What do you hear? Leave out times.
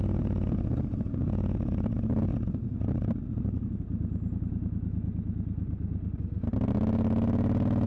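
Triumph Scrambler 1200 XC's 1200 cc parallel-twin engine on the move.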